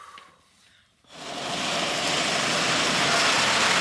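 Steady rushing noise of a vehicle driving on a snowy mountain road, cutting in sharply about a second in after a near-quiet start.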